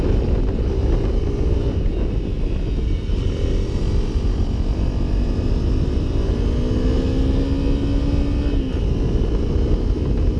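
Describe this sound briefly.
Honda CRF250L's single-cylinder four-stroke engine, heard from the rider's seat while riding on the road: its pitch climbs as it pulls through the gears and drops back at each shift, several times over. Heavy wind noise on the helmet microphone runs under it.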